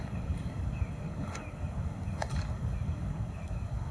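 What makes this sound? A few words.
baseball glove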